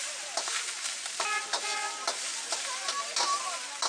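Eggs sizzling steadily in a hot wok while a metal wok ladle scrapes and knocks against the pan every second or so as they are stir-fried. Two short beeps sound about one and a half seconds in.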